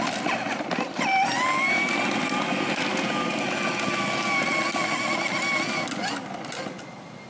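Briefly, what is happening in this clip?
Battery-powered Buzz Lightyear ride-on toy quad running on concrete.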